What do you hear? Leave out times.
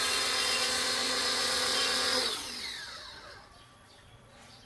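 Electric high-pressure washer's motor and pump whining steadily as it sprays a car tyre, with a rising pitch as it starts.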